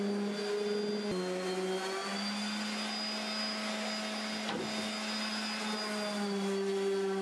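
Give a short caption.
A small electric motor in a power tool running steadily at speed with a whine, its pitch stepping slightly a couple of times.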